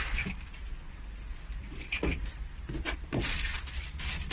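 A few light knocks and clicks with short rustling scrapes, made by hands working around the fridge and its cabinet. The sharpest knock comes about two-thirds of the way in.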